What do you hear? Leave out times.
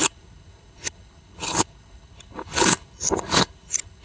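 LEGO bricks and plates handled by hand, picked from a loose pile and snapped together: irregular sharp plastic clicks and short clattering clusters.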